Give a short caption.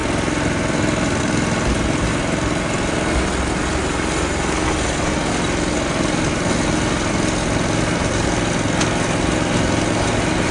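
All-terrain vehicle engine running steadily as it drives along.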